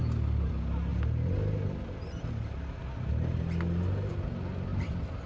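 Fire truck's diesel engine running, a low rumble that swells and eases every second or two.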